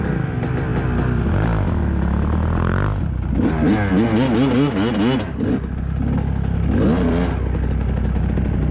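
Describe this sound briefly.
A Kawasaki KX dirt bike engine heard from the rider's seat as the bike is ridden on a dirt track.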